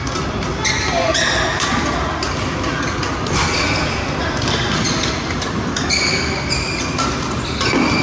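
Badminton rally: sharp racket strikes on the shuttlecock every second or two, with sneakers squeaking on the court floor between shots.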